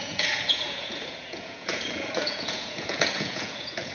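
Ball hockey game in play: scattered sharp clacks of sticks and ball, with short high squeaks of shoes on the playing surface.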